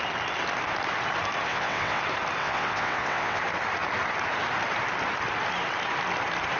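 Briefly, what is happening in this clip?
Large audience applauding steadily.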